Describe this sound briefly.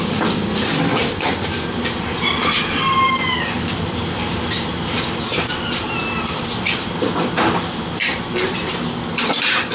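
Wooden boards and scrap wood pieces knocking and clattering against each other as they are moved and stacked by hand: a long run of sharp, uneven knocks.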